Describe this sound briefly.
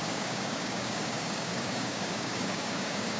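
Steady rush of whitewater rapids pouring over boulders in a mountain river.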